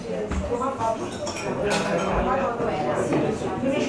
Pl. aux Roues, Auray, França - L'épicerie
FR: Ambiance dans un petit restaurant.
EN: Restaurant ambience.
Recorder : Tascam DR07 internal mics
France métropolitaine, France, February 2022